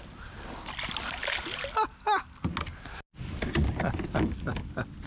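Irregular knocks, clatter and small splashes from handling aboard a kayak on the water. The sound cuts out for an instant just past halfway.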